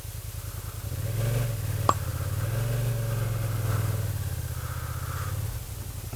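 Kymco AK550 maxi-scooter's engine running at low road speed. It swells a little from about half a second in and eases back near the end.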